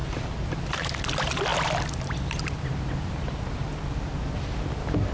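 Water splashing in a quick cluster about a second in, as a hooked smallmouth bass thrashes at the surface beside the kayak, over a steady low rumble.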